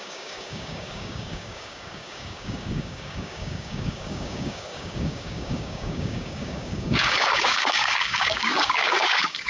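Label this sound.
fish splash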